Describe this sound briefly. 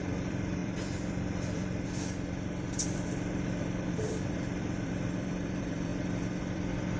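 Small single-cylinder diesel engine running steadily, driving a rebar-processing machine.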